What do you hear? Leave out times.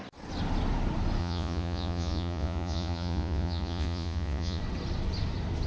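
Street ambience.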